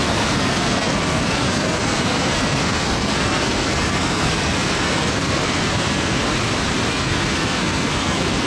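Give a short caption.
Small mountain waterfall cascading down rocks into a pool: a loud, steady rush of falling water.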